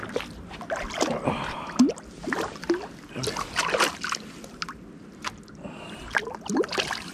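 River water splashing and sloshing in irregular bursts as a freshly landed trout is handled in the shallows.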